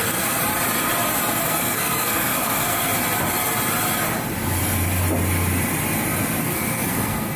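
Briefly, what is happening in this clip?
2005 Haas VF-9/50 CNC vertical mill running under power with its table traversing: a steady machine whine and hum.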